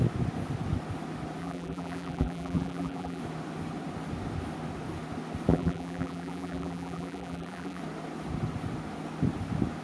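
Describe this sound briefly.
Brown colour pencil being rubbed over drawing-book paper, heard as irregular soft rubs and bumps over a steady background hum.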